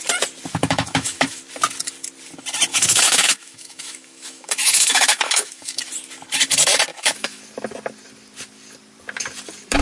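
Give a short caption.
Small clicks and rattles of a steel bracket and screws being handled.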